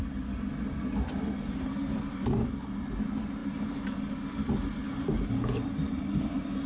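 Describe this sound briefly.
Electric drum drain-cleaning machine running with a steady hum while its cable is worked through a grease-clogged kitchen drain line. Scattered knocks and clanks come from the cable against the pipe.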